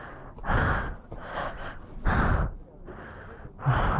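A person breathing hard and fast close to the microphone, four rushing breaths about three-quarters of a second apart: laboured breathing in the thin air at about 17,800 ft.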